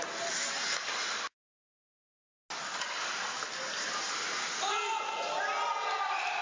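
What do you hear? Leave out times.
Ice hockey game sound in an echoing rink: sharp clacks of sticks and puck on the ice and boards, under shouting voices from players and spectators.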